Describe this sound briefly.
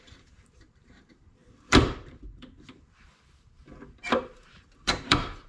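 Push-button latch of a 1966 Ford Galaxie glove box door being worked: a series of sharp clicks and knocks as the door is latched and popped open.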